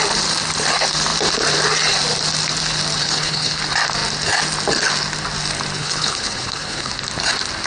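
Vegetables in coconut milk sizzling and bubbling in a frying pot, with a spoon stirring and scraping against the pan in short strokes about half a second in, around the middle, and near the end.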